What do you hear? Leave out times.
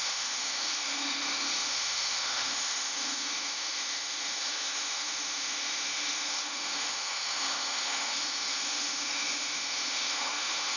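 Small pen-style electric rotary tool running steadily, its bit drilling a small hole into a plastic block; the motor whine and the bit's high grinding hiss stay even.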